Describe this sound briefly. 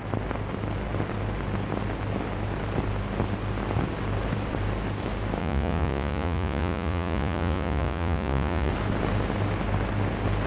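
Steady hiss with a low, even hum and a few faint clicks: the background noise of an old optical film soundtrack. No distinct machine sound stands out.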